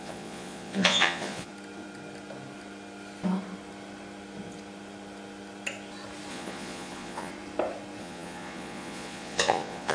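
Scattered light clicks and knocks of hands handling a Janome DC 4030PR sewing machine's plastic body and thread guides while threading the upper thread, over a steady faint hum.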